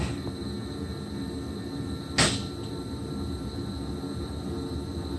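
Cab of an SGMm Sprinter electric multiple unit pulling away slowly: a low running rumble with a steady high whine, and two sharp knocks, the second louder, about half a second and just under two and a half seconds in.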